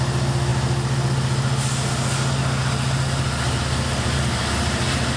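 Diesel locomotive engine running steadily, a deep even drone with a fine rapid pulse.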